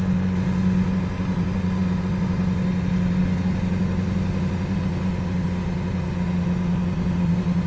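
BMW S1000XR's inline-four engine running at steady, even revs as the motorcycle rides slowly along a street.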